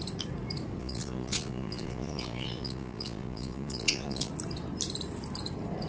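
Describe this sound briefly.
Close-miked eating of rice and chicken curry by hand: chewing and wet lip-smacking, with many small sharp mouth clicks, over a steady low hum.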